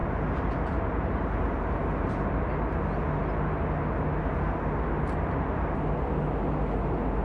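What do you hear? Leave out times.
Airbus A320 cabin noise in cruise flight, heard at a window seat beside the engine: a steady, even rushing with a low hum beneath it.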